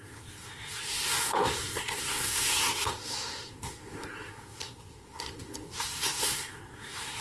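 Pages of a large paper colouring book being turned by hand: faint soft rustles and slides of paper, with a couple of light clicks about a second and a half apart.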